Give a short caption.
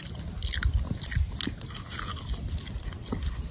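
A person biting into and chewing crispy fried chicken.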